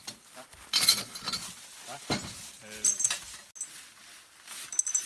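Scattered metallic clinks and knocks of harness chains and gear being handled, with a few brief low voices in the background.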